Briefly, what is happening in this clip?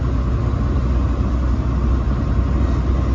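Truck's engine and road noise running steadily.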